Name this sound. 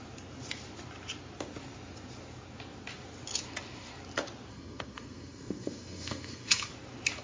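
laptop parts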